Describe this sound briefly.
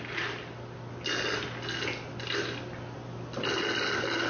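Water being drunk from a clear plastic bottle.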